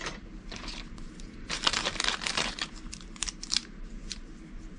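Thin clear plastic zip bag crinkling as it is handled and opened and drill pens are pulled out, in short crinkles that come thickest about two seconds in.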